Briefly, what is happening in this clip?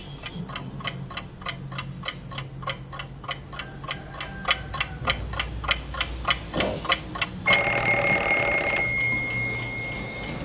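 Bedside alarm clock ticking fast and steadily.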